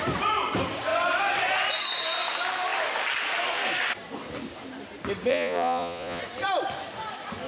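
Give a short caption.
Basketball game in an echoing gym: a ball being dribbled on the hardwood court, with voices of players and spectators calling out throughout.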